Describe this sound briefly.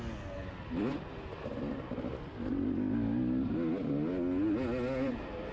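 Two-stroke motocross bike engine heard from an onboard camera, revving up and down hard through the gears.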